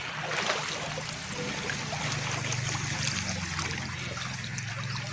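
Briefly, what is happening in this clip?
Floodwater running and trickling as a steady rushing noise, over a low steady hum.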